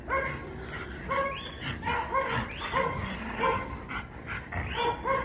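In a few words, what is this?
dog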